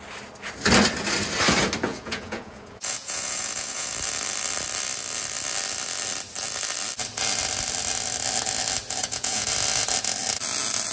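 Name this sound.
welder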